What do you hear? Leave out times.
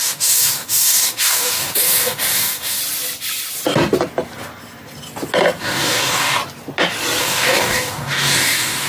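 Wood veneer being rubbed, slid and pressed down by hand onto a plywood carcass: irregular scraping and rubbing with a few sharp knocks.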